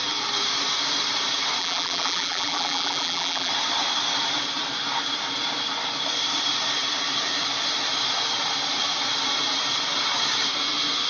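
Large vertical sawmill band saw running steadily with a constant high whine as a red mahogany log is fed into the blade for cutting.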